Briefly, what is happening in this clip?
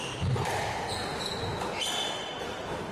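Squash rally: the ball repeatedly struck by rackets and hitting the court walls, with sharp, short high squeaks from the players' shoes on the wooden court floor.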